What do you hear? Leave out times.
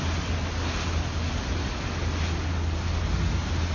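Nuclear icebreaker's hull pushing through sea ice, a steady churning noise with a strong low hum underneath.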